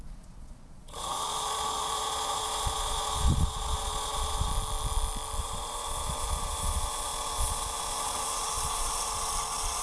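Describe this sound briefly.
Vintage 1960s K&O No. 14 toy-boat inboard electric motor (3 to 7.5 volts), freshly lubricated, running on battery power.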